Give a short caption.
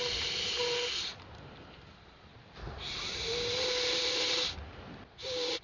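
Mouth-inflating an ultralight nylon/TPU inflatable sleeping pad through its one-way valve: two long exhaled breaths rushing and hissing into the valve, each carrying a steady tone.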